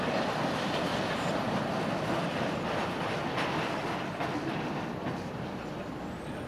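A train of narrow-gauge slate wagons rumbling and clacking over the rails as it rolls away, with scattered sharp clicks from the wheels and couplings, fading slowly as it goes.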